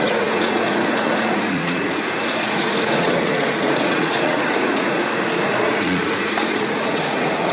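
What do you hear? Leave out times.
Kirby G4 upright vacuum running over carpet, its motor humming steadily under a dense crunching and crackling as it sucks up debris.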